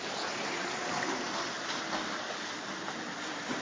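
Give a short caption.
Floodwater rushing fast and steadily down a narrow alley.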